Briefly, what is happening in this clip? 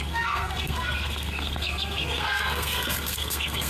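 Mother duck and her ducklings calling.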